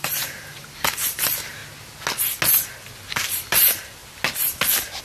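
Gloved punches smacking against boxing gloves: about fifteen sharp slaps in quick, irregular bunches of two and three.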